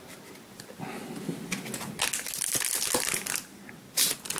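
Foil Pokémon booster-pack wrapper crinkling as it is handled, in two spells: a longer one starting about two seconds in, and a short one near the end.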